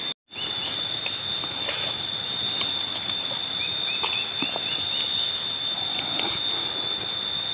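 Outdoor background in which a bird gives two runs of short repeated chirps, about four or five a second, over a steady high whine, with scattered light clicks and taps of food being cut and handled by hand. The sound drops out completely for a moment near the start.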